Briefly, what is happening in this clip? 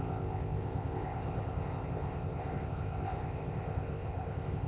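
Cabin noise of an ET122 series diesel railcar running along the line: a steady low engine drone under the rumble of wheels on rail.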